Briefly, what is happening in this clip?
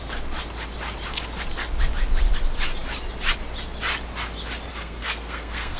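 Bristle paintbrush scrubbing paint across a stretched canvas.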